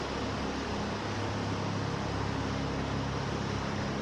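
A steady mechanical hum with an even hiss over it, unchanging throughout.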